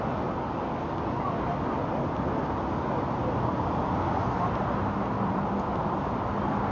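Busy city street ambience: a steady hum of traffic with indistinct voices of passers-by.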